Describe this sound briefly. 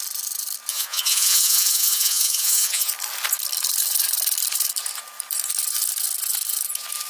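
Scattered clicks and rubbing of steel bolts and a ratchet wrench as the motor mounting plate is bolted onto a Hayward Super II pool pump motor.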